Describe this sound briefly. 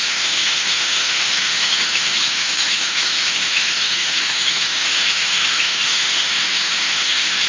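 Spice-marinated chicken pieces sizzling in a shallow layer of hot oil in a nonstick frying pan, a steady hiss.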